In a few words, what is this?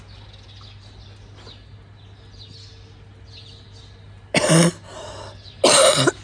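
cough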